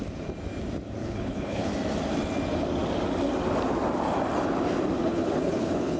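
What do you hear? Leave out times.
A V3A articulated tram passing close by.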